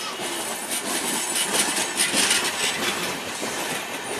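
LHB passenger coaches of an Indian Railways express rolling past at speed, their wheels rumbling and clattering on the rails, loudest about two seconds in.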